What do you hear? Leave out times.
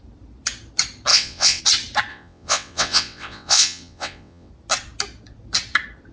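Two budgerigars chirping and chattering to each other.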